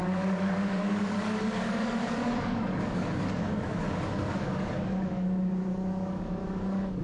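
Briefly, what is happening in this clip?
Nissan 370Z's 3.7-litre V6 running loud through a titanium Tomei cat-back exhaust with test pipes, pulling at a fairly steady engine speed.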